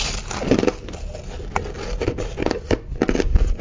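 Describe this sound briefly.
Crushed ice being bitten and chewed, a dense, continuous crackle of many small sharp crunches.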